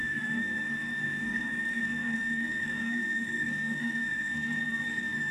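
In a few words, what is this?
stand mixer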